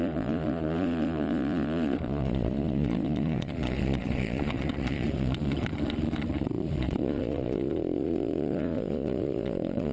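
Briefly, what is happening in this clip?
Dirt bike engine revving hard, heard from on board the bike, its pitch climbing and dropping again and again as the rider accelerates and backs off around the track.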